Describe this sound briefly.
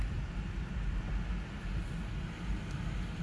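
Steady low rumble and hiss of a car driving on a rain-soaked road in heavy rain, heard from inside the car.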